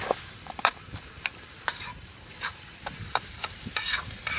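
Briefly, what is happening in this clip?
Milk sizzling steadily as it is poured into a hot iron kadai of coconut and sugar.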